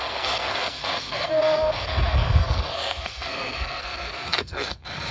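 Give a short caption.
Steady radio static hiss from a handheld radio device.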